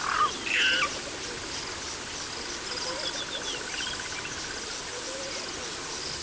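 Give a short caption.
Bush ambience: bursts of bird calls, short sweeping notes, come in three groups.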